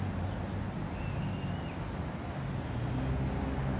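Street traffic: motor vehicles running nearby, with a steady low engine hum that shifts slowly in pitch.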